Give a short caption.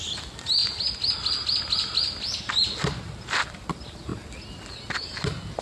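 A football being kicked up repeatedly with the outside of the left foot: a few single touches early on.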